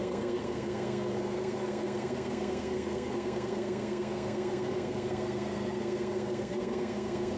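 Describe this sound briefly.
Yamaha YZR-M1 MotoGP bike's crossplane inline-four engine idling steadily in the pit garage.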